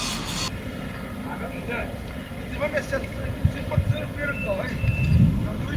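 Steady low rumble of distant motorway traffic, with faint far-off voices now and then.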